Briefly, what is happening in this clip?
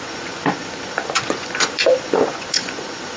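A person sipping a fizzy drink from a plastic bottle and swallowing: a scatter of faint, short mouth clicks and small gulps, with light handling of the bottle.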